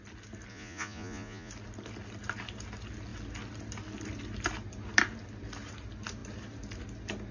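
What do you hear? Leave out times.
Wet squelching of thick gram-flour (besan) batter with sliced onion being beaten by hand in a steel bowl.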